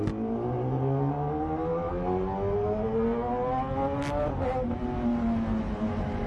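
Kawasaki ZX-10R's inline-four engine accelerating, its pitch climbing steadily for about four and a half seconds, then falling as the throttle eases off. A quick sharp rise and fall in pitch comes near the end.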